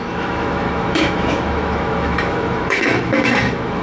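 An aluminium pressure-cooker lid is put on and fitted onto its pot with a few separate metal clinks and clanks. The loudest cluster comes about three seconds in.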